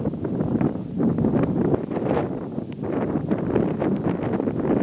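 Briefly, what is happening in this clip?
Strong, gusty wind buffeting the microphone on an exposed hilltop, a loud low rumble that surges and eases in gusts.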